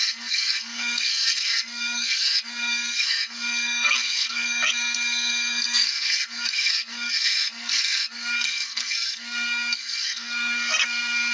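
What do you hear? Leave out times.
A portable bandsaw running and cutting through steel flat bar, a steady even sawing hiss.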